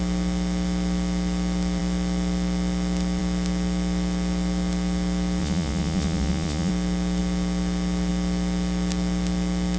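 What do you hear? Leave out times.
Steady electrical mains hum with several fixed tones, over a constant hiss and faint scattered ticks of static; there is no programme sound.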